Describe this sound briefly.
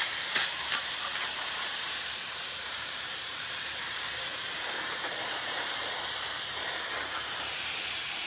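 Coil-cleaner spray gun hissing steadily as it jets cleaner into a heavily plugged evaporator coil.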